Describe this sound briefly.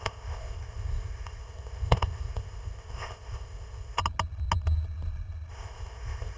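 Windsurfer under sail: a steady low rumble of wind and water against the camera on the rig, with scattered sharp clicks and knocks as the board and rig are jolted by the chop.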